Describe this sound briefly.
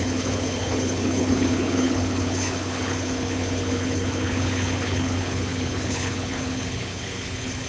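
Hurco VMX-42 vertical machining center running: a steady low hum with a thin high whine over it, and a few faint clicks.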